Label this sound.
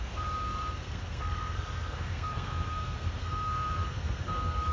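reversing alarm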